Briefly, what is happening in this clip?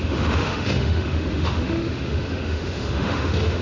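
Empty autorack freight cars rolling past: a steady rumble of steel wheels on rail.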